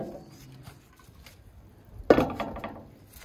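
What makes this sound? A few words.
baking tin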